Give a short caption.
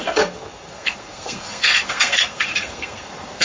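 Metal pipe clamps being cranked and adjusted on a glue-up of wooden boards: irregular clicks, rattles and scraping of the clamp screws and jaws, with knocks of wood on wood.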